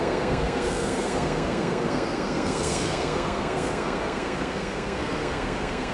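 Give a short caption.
R62A subway train running into the station and braking to a stop. A loud steady rumble of steel wheels on rail is strongest as it comes alongside and eases off as it slows.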